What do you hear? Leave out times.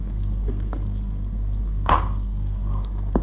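Dry Yampil chalk coated with a chalk paste, bitten and chewed close to the microphone.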